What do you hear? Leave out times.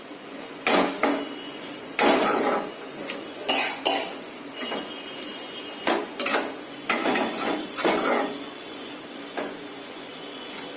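A flat spatula scrapes and stirs popcorn around the inside of a metal kadai, tossing it to coat it with butterscotch syrup.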